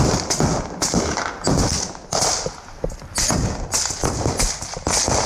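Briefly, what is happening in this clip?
Footsteps running over rubble and gravel.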